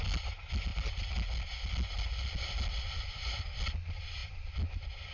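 Snow tube sliding fast down a packed snow lane: a loud, steady rumble and hiss of the tube running over the snow, with wind buffeting the microphone.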